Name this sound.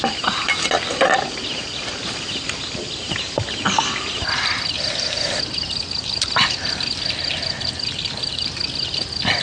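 knife chopping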